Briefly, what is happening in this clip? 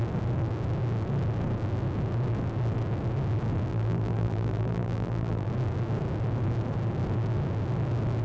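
A loud, unchanging wall of dense noise with a strong low hum, holding steady with no breaks or changes in pitch.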